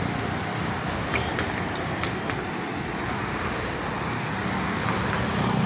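Steady road traffic noise with a low engine hum that swells near the end, and a few faint clicks.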